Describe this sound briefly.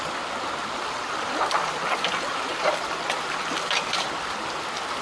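Small creek flowing steadily over shallow riffles, a constant rushing of water.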